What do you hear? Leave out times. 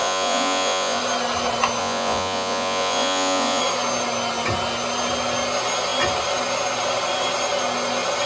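Electric pump running steadily with a wavering motor whine as it pumps the water heater tank down.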